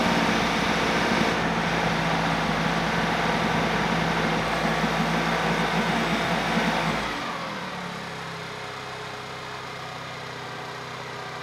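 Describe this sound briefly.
Yamaha 9.9 hp four-stroke outboard running in a water test barrel after repair.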